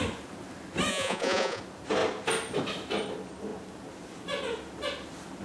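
A scatter of short squeaks, knocks and clicks, the loudest a sharp knock about a second in, from a chocolate Lab puppy and a toddler chasing a thrown toy across a hardwood floor.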